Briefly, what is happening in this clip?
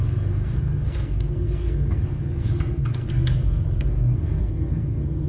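A steady low rumble and hum with a few faint light ticks on top.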